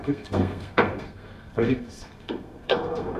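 Foosball table in play: the ball is struck by the plastic figures and the rods knock. There are a few separate sharp clacks, then a louder run of knocks and rattling near the end.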